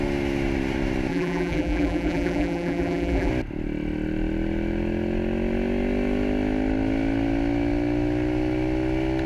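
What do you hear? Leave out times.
Pitster Pro 160cc pit bike's single-cylinder four-stroke engine under way, its note climbing as it accelerates and stepping down abruptly several times at gear changes.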